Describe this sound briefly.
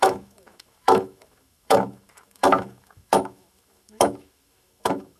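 A wooden pole being chopped by hand with a blade.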